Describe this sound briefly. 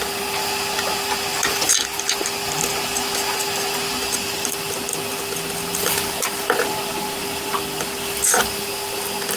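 Hands handling a laptop RAM module on a wooden desk: scattered small clicks and taps at irregular intervals, a few sharper than the rest, over a faint steady hum.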